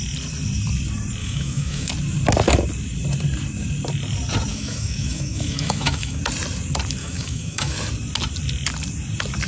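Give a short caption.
A metal spoon scooping and spreading thick, sticky thothal on a plate, with scattered sharp clicks of the spoon against the plate and pot.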